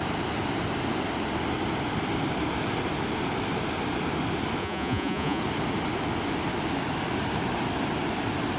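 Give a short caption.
River water pouring over a low concrete weir and churning through whitewater rapids below it: a loud, steady rush that does not let up.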